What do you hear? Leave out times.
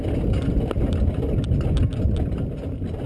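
Horse-drawn carriage rolling along a sandy trail behind a trotting horse.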